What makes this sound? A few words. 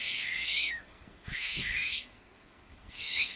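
parakeet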